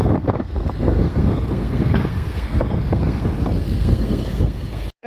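Diesel engine of a Tata lattice-boom crawler crane running as a steady low rumble, with wind buffeting the microphone. It cuts off suddenly just before the end.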